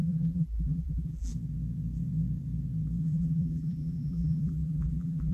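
A steady low hum, with a few faint short ticks near the end.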